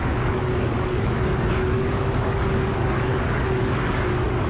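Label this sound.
vehicle engine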